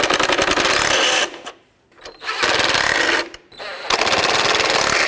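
Impact driver with a 10 mm socket hammering in three bursts, each about a second long, running the tow mirror's mounting studs down into the mirror base until they bottom out.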